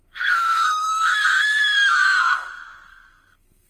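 A loud, high-pitched scream that breaks off briefly once and is held for about two seconds, then drops in pitch and dies away with a fainter trailing tail.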